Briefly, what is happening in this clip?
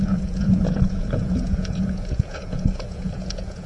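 Underwater sound from a spearfisher's camera on a freedive.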